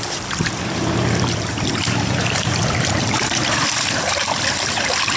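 Dogs wading in shallow lake water at the shore, with water lapping and trickling. From about one and a half seconds in there is a quick patter of small splashes and wet clicks, several a second.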